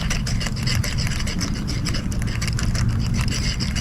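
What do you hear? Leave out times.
Small 1000-size spinning reel being wound, a fine rapid ticking and whirring with brief pauses, over a steady low hum.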